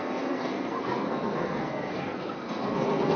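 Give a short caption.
Steel shuttle-loop roller coaster train running along its track.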